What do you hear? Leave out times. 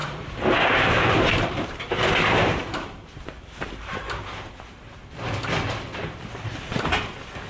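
Galvanized steel stock tank dragged across the barn floor.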